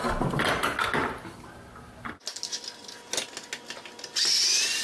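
Cordless drill driving out a screw, its motor whining for about a second near the end, the pitch rising and then holding steady. Before that come a few light clicks and knocks of handling.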